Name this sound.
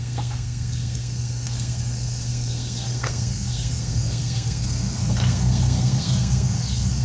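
insects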